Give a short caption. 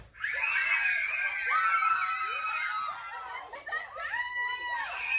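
Young children's voices calling out in short bursts.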